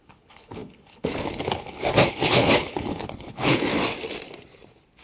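Dry floating fish-food pellets being scooped out of a feed bag with a plastic container, the pellets pouring and rattling with a rain-like patter. It starts suddenly about a second in and dies away near the end.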